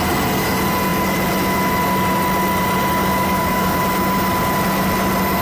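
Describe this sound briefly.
Military helicopter in flight, heard from inside the cabin with the side door open: steady, loud turbine and rotor noise with a steady high whine over it.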